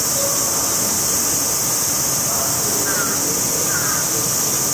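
Steady, loud cicada chorus, a high even buzz that does not change, with two faint short chirps near the end.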